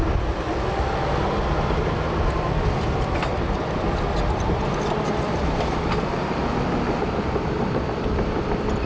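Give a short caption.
Shantui DH17 crawler bulldozer's diesel engine working steadily, its pitch rising and falling as the blade pushes soil under load.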